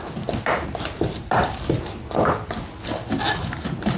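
Wooden spoon mashing boiled potatoes in a stainless steel bowl: a series of irregular soft knocks and squishes, roughly one every half second to a second.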